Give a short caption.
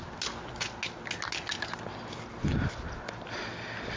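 Irregular sharp clicks and taps of plastic as a smashed Casio fx-7700GE graphing calculator's cracked case is handled.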